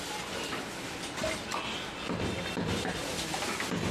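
A butcher's large knife chopping mutton on a wooden block: a run of sharp chops about two a second, starting after a quieter first second and a half.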